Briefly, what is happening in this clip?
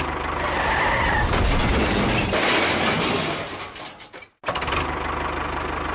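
Steady engine-like running of a miniature model tractor, with a regular low tick.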